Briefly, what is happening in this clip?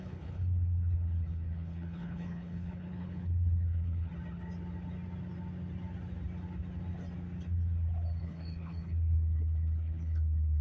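Side-by-side utility vehicle's engine running steadily at cruising speed while driving along a dirt track, heard from inside the cab.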